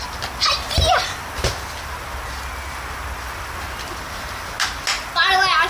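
Short, high-pitched vocal yelps from a child, about half a second in and again near the end, with a dull thump under the first and a few sharp knocks between them.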